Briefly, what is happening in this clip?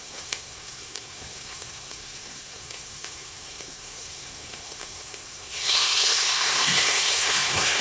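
Marinated chicken pieces frying in hot oil in a Cookeo multicooker bowl: a faint sizzle of onions.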